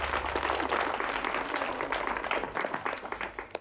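A studio audience of children applauding, with many hands clapping at once; the clapping thins out and dies away near the end.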